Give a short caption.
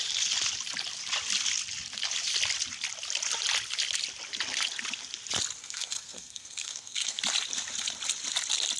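Dozens of small fish flapping and splashing in the shallow water caught in a bamboo-framed hand net, a steady crackling patter with water sloshing and trickling through the mesh.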